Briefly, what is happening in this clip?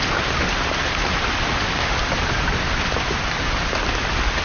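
Heavy rain falling steadily on a canvas tent.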